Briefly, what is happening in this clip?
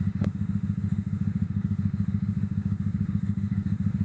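Motorcycle engine running steadily with a low, fast, even pulsing.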